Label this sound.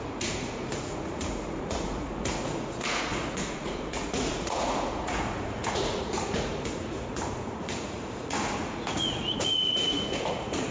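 footsteps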